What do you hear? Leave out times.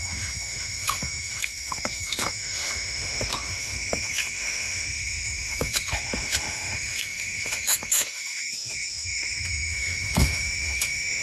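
Night insects trilling in a steady chorus on several high pitches, with scattered sharp clicks and crackles over it.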